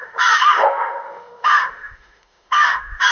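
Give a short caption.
Domestic hens and a hooded crow calling in a poultry yard.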